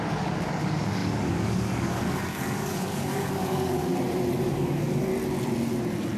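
A field of short-track race trucks running at speed around the oval. Several engines overlap in a loud, steady drone whose pitch drifts slightly as the pack goes by.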